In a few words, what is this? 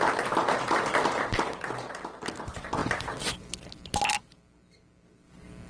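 audience applause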